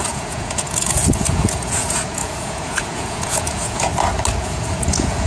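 Cardstock being handled and laid down on a table, with a few light clicks and taps and two sharper clicks about four seconds in.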